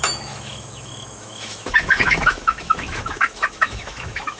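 A sharp click from the coop's screen door near the start, then chickens clucking and squawking in quick, loud, uneven bursts for the second half, agitated at a person coming into their coop.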